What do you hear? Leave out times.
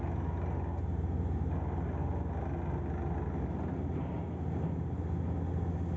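Borewell drilling rig running steadily while drilling, a loud, even machine drone with a strong low hum and no pauses.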